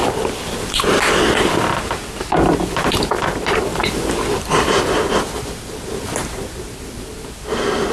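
Plastic ketchup and mustard squeeze bottles being handled: a string of clicks and knocks of caps and bottles, the loudest a single knock as a bottle is set down, then a short hiss as the mustard bottle is squeezed near the end.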